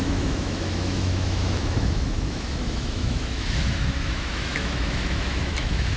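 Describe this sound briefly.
Heavy wind buffeting the microphone, a steady low rumble, with the tow boat's motor running underneath on open water.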